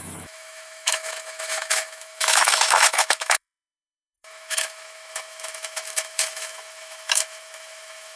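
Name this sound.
plastic bag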